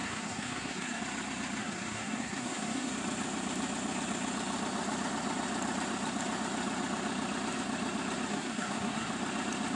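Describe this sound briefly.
1996 Kawasaki Voyager 1200's inline-four engine idling steadily at about 1,000 rpm.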